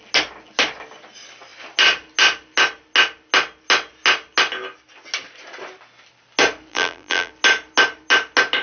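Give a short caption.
Blacksmith's hand hammer striking a red-hot steel bar on an anvil, forging it to shape.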